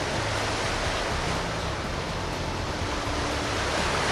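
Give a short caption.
Steady rushing noise of wind and sea water, with a faint low hum underneath.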